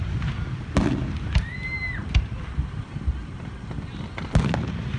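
Aerial firework shells bursting overhead: a series of sharp booms over a low rumble, the loudest right at the start and about four and a half seconds in.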